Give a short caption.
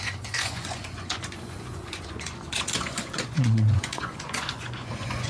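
Small dogs eating dry kibble from bowls: scattered sharp crunches and clicks of kibble against the bowls.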